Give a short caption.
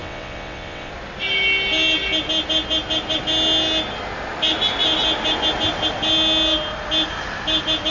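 Car horns honking repeatedly from a slow convoy of cars in celebration, several horns of different pitch overlapping in short rhythmic blasts.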